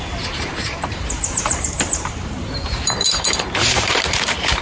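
Camping gear being tidied away: faint clinks and rattles of items handled on a folding table and crates, loudest in the second half. A brief run of high chirps comes about a second in.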